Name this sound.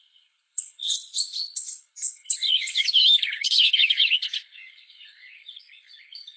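bird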